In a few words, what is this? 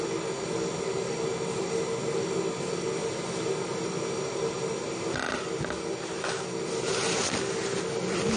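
handling noise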